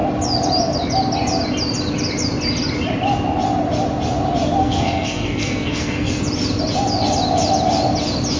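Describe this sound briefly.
Morning bird chorus.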